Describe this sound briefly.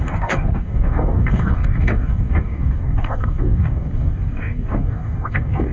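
Small waves lapping and slapping against a small boat's hull in irregular splashes, over a steady low wind rumble on the microphone.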